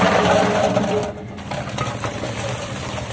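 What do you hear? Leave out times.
Kulfi moulds sliding and clattering out of a metal pot into a clay pot, with some ringing from the metal.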